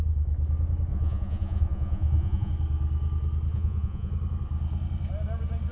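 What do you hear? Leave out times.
Side-by-side UTV engine running at low revs, swelling and easing as the machine crawls down a steep rocky drop.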